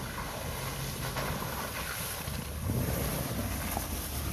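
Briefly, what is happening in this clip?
Ram Power Wagon pickup driving slowly past through mud, puddles and slush.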